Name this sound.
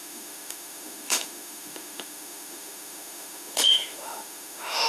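DVD case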